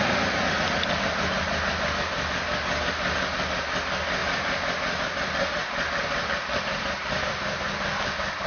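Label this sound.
motorcycle engine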